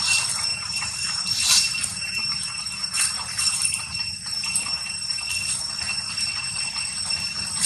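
Steady high-pitched ringing of an insect chorus, with dry leaves rustling briefly a few times as monkeys scuffle over leaf litter: once about one and a half seconds in, again a second later, and near the end.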